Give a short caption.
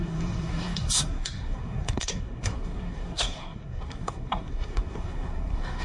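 Aluminium drink can being handled, its tab clicking under the fingers.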